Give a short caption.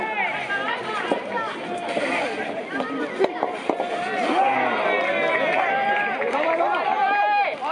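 Many voices shouting and calling over one another without pause, cheering from the sidelines and player calls during a soft tennis doubles rally. A few sharp knocks stand out among them, rackets striking the rubber ball.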